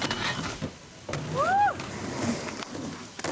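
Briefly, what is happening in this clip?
Skateboards rolling on concrete, with the clack and knock of boards popping and landing, and voices in the background.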